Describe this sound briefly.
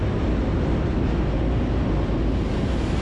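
Steady low rumble and hiss of a passenger train standing at the station platform, mixed with some wind on the microphone.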